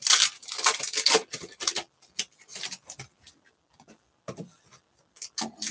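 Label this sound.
foil wrapper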